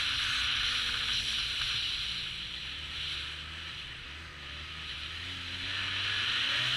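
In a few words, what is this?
snowmobile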